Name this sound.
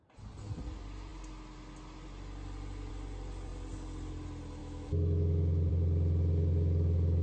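car exhaust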